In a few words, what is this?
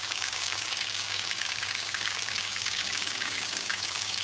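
frying fish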